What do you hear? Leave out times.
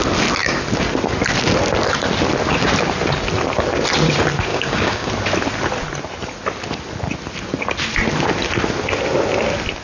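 People chewing mouthfuls of a plated duck dish, with quiet mouth sounds and small clicks of forks on plates.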